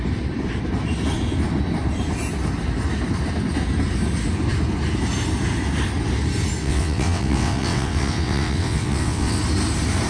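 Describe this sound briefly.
Freight train of boxcars and tank cars rolling past: a loud, steady rumble of steel wheels on the rails.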